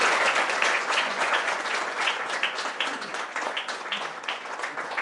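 Audience applauding, loudest at the start and slowly thinning out into scattered claps.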